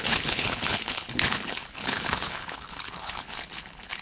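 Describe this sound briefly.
Clear plastic bag crinkling and crackling as hands pull it open and off its contents: an irregular run of small crackles.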